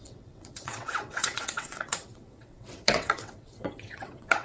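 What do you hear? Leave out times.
Pear juice squeezed from a plastic pouch into a glass bowl, with the pouch crinkling, the juice pouring, and a wooden spoon tapping against the glass as it stirs. Irregular soft clicks and taps.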